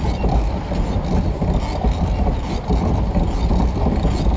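Pedal boat under way: a steady churning rumble from the paddle wheel and pedal drive working through the water.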